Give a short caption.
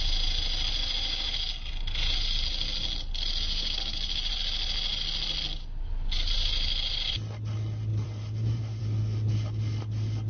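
Wood lathe running while a homemade bedan tool cuts into a spinning block of figured maple, a hissing scrape in several strokes with short pauses between.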